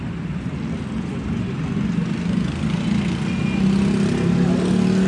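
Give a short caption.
Road traffic.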